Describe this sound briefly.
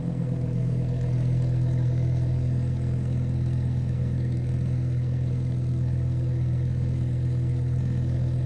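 Lamborghini Huracan Tecnica's naturally aspirated 5.2-litre V10 idling steadily through its exhaust.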